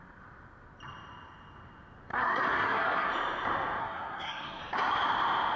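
Racquetball being played in an enclosed court: a light bounce about a second in, then two loud sharp ball strikes about two and a half seconds apart, each ringing on and fading slowly in the court's echo.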